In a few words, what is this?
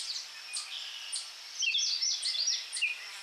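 songbirds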